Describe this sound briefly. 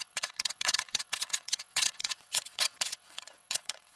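Rapid, irregular metallic clicking and ticking as a wrench works the nuts down on the hold-down bolts of a toilet flange adapter.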